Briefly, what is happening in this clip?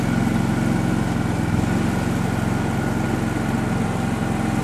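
Engine of an Argo HDI amphibious 8x8 running steadily as it pushes through swamp water; it is a Kohler engine, per the uploader. The level and pitch stay even with no revving.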